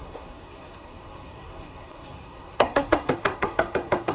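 A fast run of about a dozen sharp knocks, roughly six a second, each with a brief ringing tail at the same pitch, starting a little under three seconds in.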